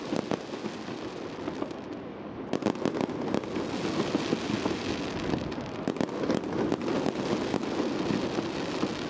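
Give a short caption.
Fireworks display.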